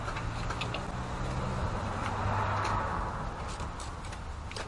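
Scattered light clicks and taps of tools and bolts being handled on a diesel engine's valve cover, a sharper cluster near the end, over a steady low rumble.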